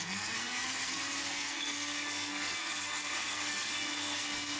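Electric mixer-grinder motor spinning up with a rising whine, then running at a steady pitch as its blades grind a thick mint-and-curd chutney paste in the jar.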